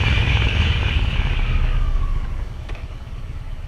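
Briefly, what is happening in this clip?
Honda Shadow VT750's V-twin engine pulling through the gears on a ride, its carburetors freshly cleaned and rebuilt.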